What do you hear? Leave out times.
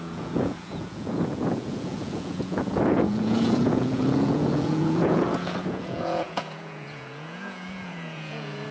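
Opel Corsa slalom car's engine revving hard and lifting off again and again between cones, its pitch climbing and dropping several times.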